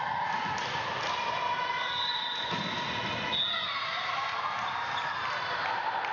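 A volleyball being struck and hitting the hall floor during a rally, a few sharp echoing knocks, under drawn-out high-pitched cheering and shouting from young voices.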